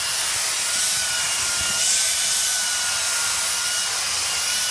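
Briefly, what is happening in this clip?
Cordless handheld vacuum cleaner running steadily with a high whine over a rushing hiss, its pitch wavering slightly as the brush nozzle is worked over a basset hound's coat, sucking up loose shed hair.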